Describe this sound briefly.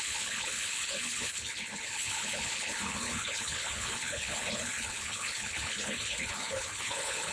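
Tilapia and eggplant simmering in a pan: a steady bubbling, sizzling hiss of boiling liquid.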